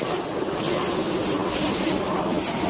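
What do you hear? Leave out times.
Dry straw rustling and crackling as it is handled, with a few sharp knocks along the way.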